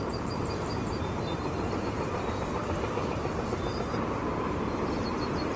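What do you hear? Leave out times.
Distant steady rumble of an Airbus A350-900's Rolls-Royce Trent XWB engines at taxi power as the airliner taxis, with birds chirping in two short spells over it.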